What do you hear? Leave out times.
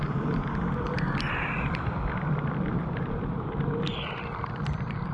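Weped Fold electric scooter riding fast through heavy rain: wind buffeting the microphone and tyres hissing through standing water on the wet road, with scattered sharp ticks of water hitting the scooter.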